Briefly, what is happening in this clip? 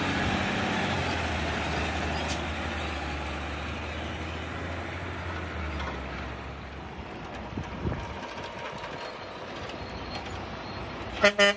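Diesel engines of concrete mixer trucks driving past one after another, with a low steady rumble.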